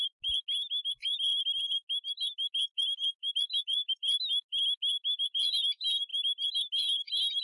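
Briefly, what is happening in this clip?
A noisy flock of white-headed munias (emprit kaji) calling: a dense, unbroken chatter of rapid, high, short chirps.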